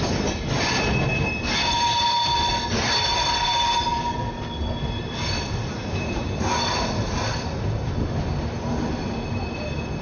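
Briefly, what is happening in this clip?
Passenger train's wheels running on the track with a steady, loud rumble.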